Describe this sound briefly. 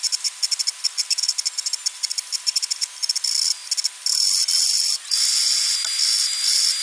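Flat hand file draw filing the bevel of a steel knife blade clamped in a bench vise. First comes a quick run of short, even rasping strokes.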